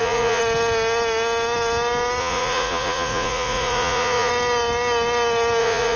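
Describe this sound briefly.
600cc micro sprint car's motorcycle engine running hard, heard from the cockpit.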